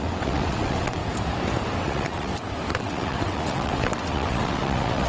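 Steady wind rushing over the microphone, with a few footsteps on a stone path about a second apart.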